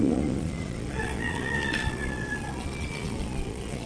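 A single drawn-out bird call, beginning about a second in and lasting about a second, sloping slightly down in pitch, over steady low outdoor background noise.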